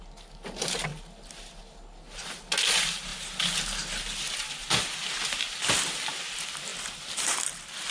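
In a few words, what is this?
sugar cane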